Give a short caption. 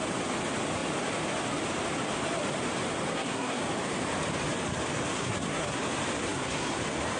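River water rushing steadily over the stepped stone weir of the Khaju Bridge on the Zayanderud, a continuous white-water rush.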